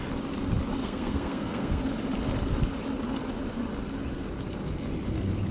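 Steady low rumbling noise of an electric bike being ridden, wind on the microphone and tyres rolling on a track, with a faint steady hum and a few light knocks.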